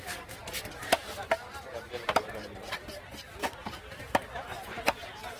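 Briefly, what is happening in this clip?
A large cleaver chopping through tuna flesh into a wooden chopping block.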